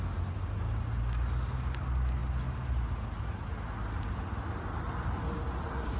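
Outdoor ambience made up of a steady low rumble of road traffic, with a few faint light ticks.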